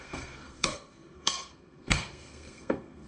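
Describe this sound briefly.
Kitchen utensils and a metal saucepan knocking and clinking on a counter.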